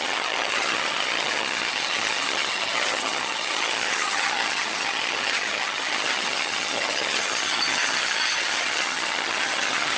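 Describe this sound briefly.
Freight train container wagons rolling past close by on a sharp curve: steady clickety-clack of wheels over the rail joints with some high wheel squeal.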